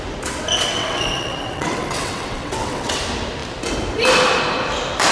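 Badminton rally: rackets striking a shuttlecock, about five sharp hits roughly a second apart, echoing in a sports hall. Short squeaks of court shoes on the floor come between the hits.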